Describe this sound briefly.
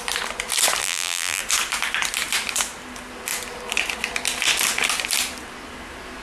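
Plastic wrapper of a protein bar crinkling and crackling as it is torn open and handled.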